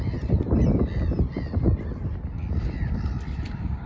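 Wind rumbling on the microphone, with a few knocks and faint bird calls like caws above it.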